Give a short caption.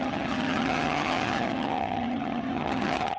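Raptor Spyder 300 motorcycle engine held at high revs during a burnout, its rear tyre spinning on the road.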